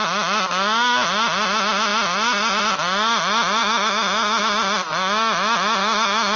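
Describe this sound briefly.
Two-stroke chainsaw ripping lengthwise along a felled ulin (Bornean ironwood) log at high revs.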